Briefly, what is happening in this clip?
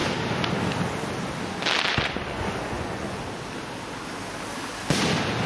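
Display fireworks going off.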